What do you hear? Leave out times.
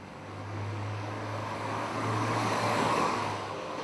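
Hammer blows on sheet metal at a workbench, sharp and ringing.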